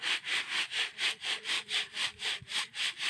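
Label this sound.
scraping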